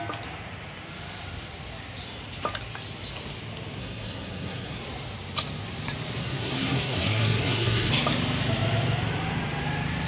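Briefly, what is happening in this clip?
Metal ladle scooping potato curry from a large karahi into a metal pot, with sharp clinks of the ladle against the pot rims.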